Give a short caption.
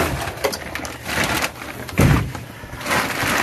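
Concrete cinder blocks being handled on a dirt floor.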